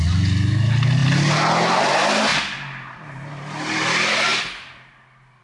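Subaru Impreza rally car accelerating hard out of a hairpin: the engine revs climb, drop at a gear change about two and a half seconds in, climb again, then fade as the car pulls away.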